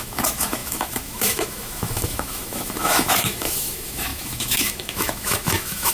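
A sealed cardboard box being cut open and its lid lifted: scattered sharp snips and clicks, with a longer paper-on-cardboard scrape about three seconds in.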